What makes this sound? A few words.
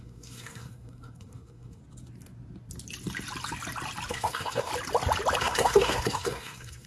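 water pouring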